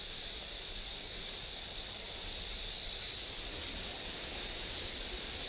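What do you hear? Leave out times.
Autumn chorus of crickets: a steady high trill under a regular, evenly pulsed chirping that runs without a break.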